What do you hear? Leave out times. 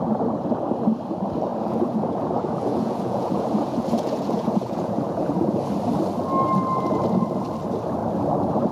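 Underwater ambience soundtrack: a steady low rushing noise.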